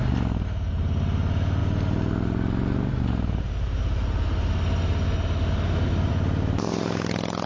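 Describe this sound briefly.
Exhaust note of a 2019 Harley-Davidson Road King's Milwaukee-Eight V-twin through Vance & Hines true dual headers and 4.5-inch Titan mufflers, heard from on the bike while riding in third gear. A steady deep note.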